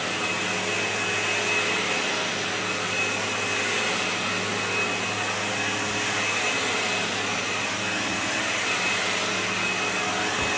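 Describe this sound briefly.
Sebo X4 upright vacuum cleaner running steadily over carpet, its motor giving a constant high whine over a low hum.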